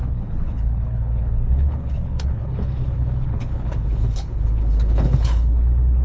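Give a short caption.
MAN TGX semi-truck driving, its diesel engine and road noise making a deep steady drone that steps up and down in level several times.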